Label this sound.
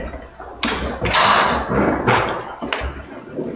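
room noise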